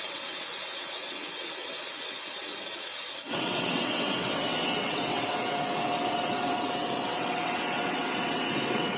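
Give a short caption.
CNC milling machine cutting a part: steady cutter and spindle noise with a faint whine.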